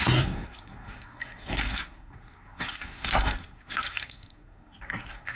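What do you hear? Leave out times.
Kitchen knife slicing a daikon radish into thick rounds on a cutting board.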